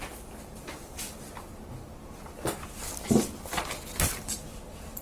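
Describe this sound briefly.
Handling noises of small objects being picked up and moved.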